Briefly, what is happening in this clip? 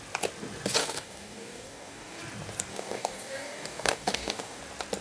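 Small, irregular clicks and taps of a hand handling cardboard jigsaw puzzle pieces and small plastic toy parts on a wooden table.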